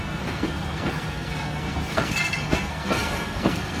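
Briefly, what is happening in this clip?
A train of Pakistan Railways passenger coaches rolling past, wheels clacking over the rail joints with a steady rumble.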